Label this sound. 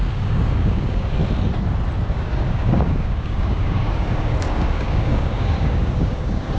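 wind noise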